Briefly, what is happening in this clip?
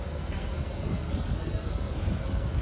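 Steady low engine rumble of vehicles boarding a car ferry.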